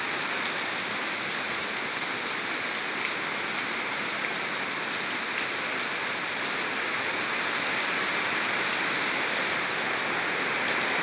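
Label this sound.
rain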